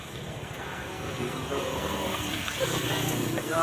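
A motor vehicle's engine rumble going by, growing louder toward the end.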